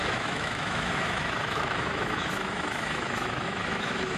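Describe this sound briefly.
Eurocopter H145 (EC145 T2) twin-turbine helicopter running on the ground with its rotor turning, ahead of takeoff: a steady, loud rush of rotor and engine noise with a thin, high, steady whine over it.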